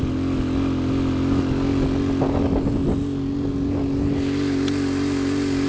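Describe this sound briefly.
Motorcycle engine running steadily at a constant pitch while riding, with a continuous rush of wind and road noise.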